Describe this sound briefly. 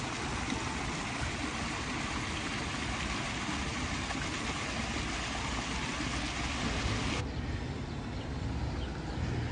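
Fountain water splashing into a pool, heard as a loud, steady rush of noise.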